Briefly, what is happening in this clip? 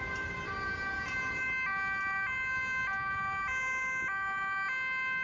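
Ambulance siren on an emergency run, sounding a high-low two-tone pattern over a steady tone and growing louder as it approaches.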